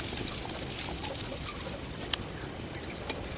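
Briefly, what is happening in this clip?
Garlic slices sizzling in hot oil in a frying pan.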